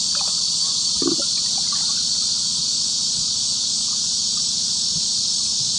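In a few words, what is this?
insects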